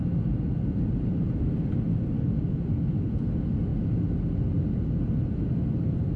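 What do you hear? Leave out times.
Steady in-flight cabin noise inside a Boeing 737-700: the low, unbroken rumble of its CFM56-7B turbofan engines and the airflow over the fuselage, with faint steady whines above it.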